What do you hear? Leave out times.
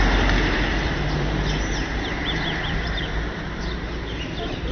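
A motor vehicle passing on the road.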